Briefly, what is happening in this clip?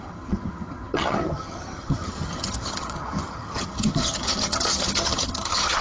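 Foil trading card pack being torn open.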